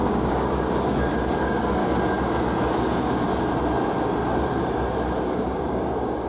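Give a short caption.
Class 158 diesel multiple unit pulling away, its underfloor diesel engines running under power with a high whine that slides slowly lower.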